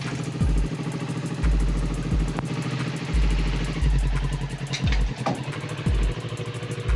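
Kawasaki Z650 parallel-twin engine idling steadily, with deep bass thumps coming and going every second or so.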